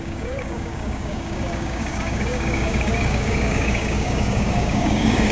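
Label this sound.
car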